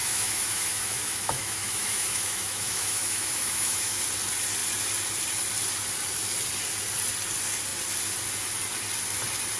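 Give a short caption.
Lamb mince filling with frozen peas sizzling steadily in a frying pan as its liquid cooks off, over a low steady hum.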